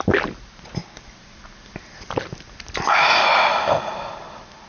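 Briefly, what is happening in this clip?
Drinking from a mug close to the microphone.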